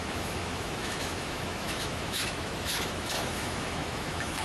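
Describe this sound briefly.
Marker pen writing on a paper note card: faint scratchy strokes in short runs.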